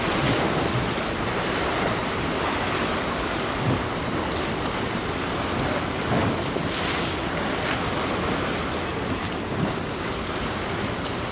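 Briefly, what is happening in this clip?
Steady wind rushing on the microphone over the wash of choppy water and a large ship's bow wake, with a few brief gusts bumping the microphone.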